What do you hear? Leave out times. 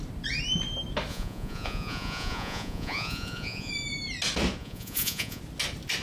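A front door being unlocked and opened, with high squeaky creaks.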